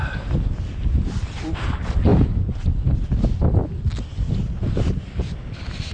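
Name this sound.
wind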